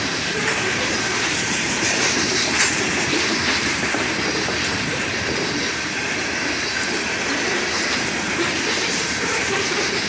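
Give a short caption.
Covered hopper cars of a BNSF grain train rolling past: a steady rumble of steel wheels on rail, with scattered clicks and clatter as the wheels pass over rail joints.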